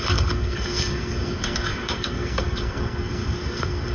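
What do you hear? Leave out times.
Scattered light metallic clicks and taps of parts being handled and fitted at a scooter's front disc-brake caliper.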